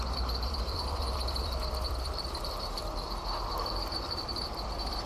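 Insects chirring in the bankside grass: a steady high-pitched trill that pulses finely and does not stop, over a low steady rumble.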